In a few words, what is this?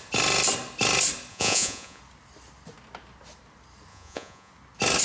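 hydraulic puller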